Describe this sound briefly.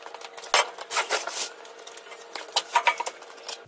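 Metal clinking and rattling of bolts and a wrench against a steel tractor subframe as it is bolted in place, in short spells of rapid clicks and taps.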